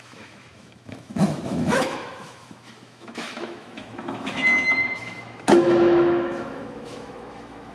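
Rear door of a Land Rover Defender 90 being handled with a few knocks and rattles, then shut with one sharp slam about five and a half seconds in, the metal door ringing briefly afterwards.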